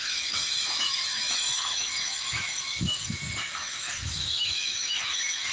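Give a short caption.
Steady high-pitched insect chirring with a regular ticking pulse, from the surrounding tropical vegetation, and scattered low thumps of footsteps on the brick path.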